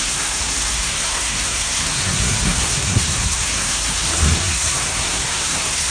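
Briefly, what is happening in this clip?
Heavy rain falling on a lake in a thunderstorm, a steady hiss throughout.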